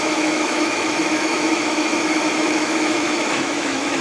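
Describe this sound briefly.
Vitamix blender running, blending basil, pine nuts, garlic and olive oil into pesto.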